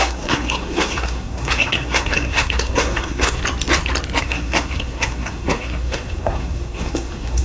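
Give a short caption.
Close-miked wet chewing and biting on spicy braised beef short ribs (galbi-jjim), with chopsticks clicking against the dishes.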